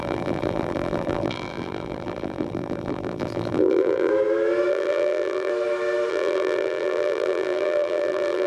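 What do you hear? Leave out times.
A locomotive horn sounding a chord of several notes over a passing train.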